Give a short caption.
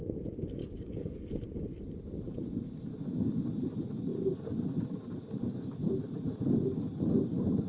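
Wind buffeting the microphone of a camera riding on an ascending high-altitude balloon payload.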